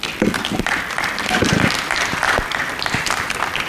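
Audience applauding: a scattering of hand claps that thins out toward the end.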